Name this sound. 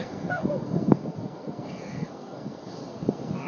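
wind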